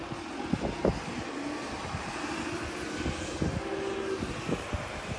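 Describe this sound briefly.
Garbage truck running along the street, its engine and hydraulics going steadily.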